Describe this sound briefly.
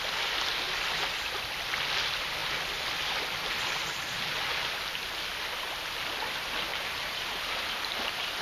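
Fast-flowing river: a steady rushing of water over its rippled current, with no breaks.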